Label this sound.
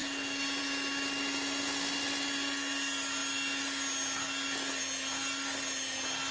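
hand mixer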